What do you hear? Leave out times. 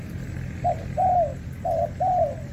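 Spotted doves cooing in quick runs of short arched notes.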